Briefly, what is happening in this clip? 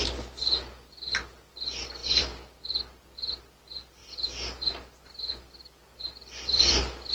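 Scratchy rustles and scrapes of an opossum's fur and body rubbing against the doorbell camera, coming in scattered bouts.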